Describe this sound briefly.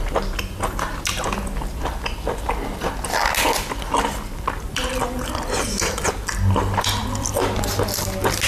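A man chewing and biting boiled pork intestines with crisp lettuce leaves: irregular sharp crunches throughout.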